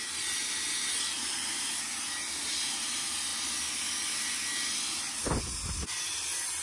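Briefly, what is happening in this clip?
Counterfeit Dyson Supersonic-style hair dryer blowing, a steady airy hiss with a faint thin whine.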